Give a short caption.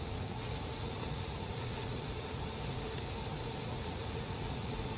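A steady high-pitched insect chorus, crickets or similar, trilling evenly throughout.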